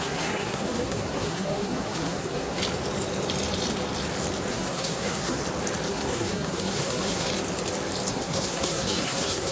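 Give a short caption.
Hot strike water running steadily from a hot liquor tank's spigot through a vinyl hose into a cooler mash tun of grain, filling it for the mash. A steady low hum sits underneath, with an occasional small click.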